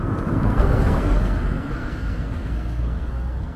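A small kei van driving past close by. Its engine and tyre noise swell to a peak about a second in, then fade as it moves away.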